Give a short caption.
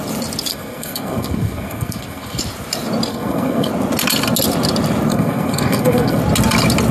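Scattered clicks and rustles from balloons and their strings being handled, with faint voices in the background.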